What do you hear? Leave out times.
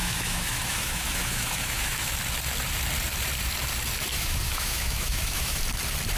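Courtyard fountain jets splashing into their pool: a steady rush of falling water.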